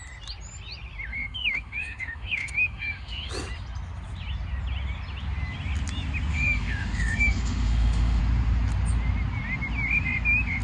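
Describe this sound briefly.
Small birds singing and chirping in quick, twittering phrases throughout.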